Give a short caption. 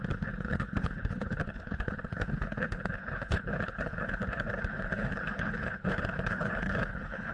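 Sled sliding down a snowy slope.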